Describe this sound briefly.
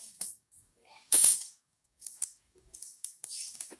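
Clear plastic wrapping sheet crinkling and rustling in repeated bursts as it is handled.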